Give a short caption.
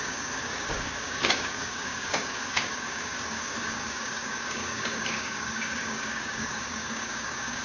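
Tap water running from a utility-sink faucet into plastic 2-liter bottles, a steady hiss, with a few short knocks as the bottles are handled.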